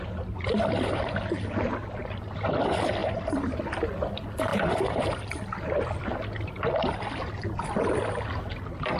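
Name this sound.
water splashing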